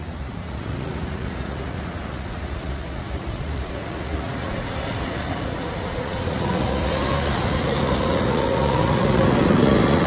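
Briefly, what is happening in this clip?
Go-karts running round the track, their motor notes overlapping.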